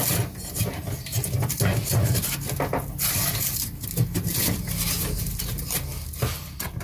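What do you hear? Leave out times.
A hand rubbing over foil-wrapped heater exhaust pipe close to the microphone. Irregular rubbing, light crackling and small knocks play over a low handling rumble.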